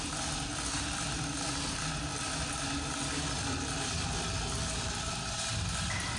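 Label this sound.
electric hoist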